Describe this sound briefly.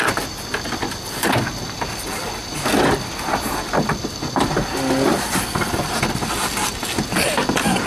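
Car headliner board being worked down from the roof, knocking and scraping against the roof and trim.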